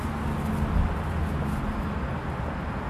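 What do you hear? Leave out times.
Road traffic noise.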